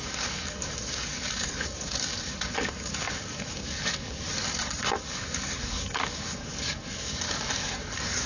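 Soft, crumbly sand-cement chunks crushed and broken apart by hand, with wet crumbs dropping back into a shallow basin of water: a steady gritty crumbling broken by four sharp crunches, the loudest a little past halfway.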